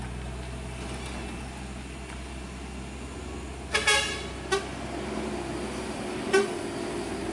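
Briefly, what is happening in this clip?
Heavy diesel trucks running slowly, with short vehicle horn toots.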